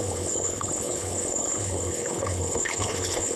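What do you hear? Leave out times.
Handling noise from fishing gear and the bank.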